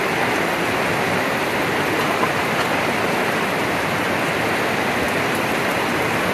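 Steady rain falling, an even hiss with no change in level.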